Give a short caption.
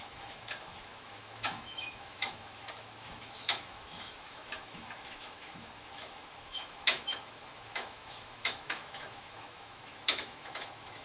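Irregular small clicks and taps of a screwdriver and fingers on the plastic and metal parts of an opened Canon iR3300 photocopier, as a plastic locking part is worked loose. The clicks come at uneven intervals, with a few sharper ones standing out.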